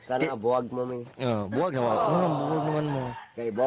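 A man's voice imitating a rooster crowing: several short rising-and-falling calls, then one long held note about halfway through.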